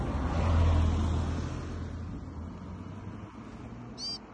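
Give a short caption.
A vehicle passing.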